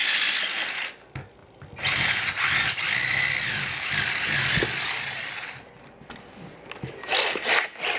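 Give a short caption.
A micro RC car's small electric motor and gears whine in long bursts as it spins on a smooth floor.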